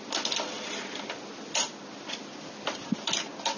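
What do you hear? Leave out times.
Irregular light clicks and ticks, about a dozen, scattered over a faint steady background.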